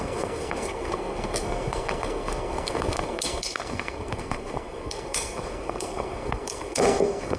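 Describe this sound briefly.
A brush scrubbing a resin 3D print in a plastic tub of alcohol to wash off uncured resin.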